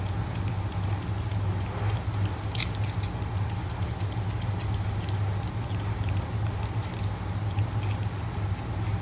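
Cat licking a paste treat from a squeeze tube: faint, quick wet tongue clicks and smacks over a steady low hum.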